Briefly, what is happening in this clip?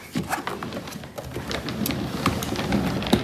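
Scattered light taps and knocks of small hands on a plastic sit-and-spin toy, with faint rustling of movement.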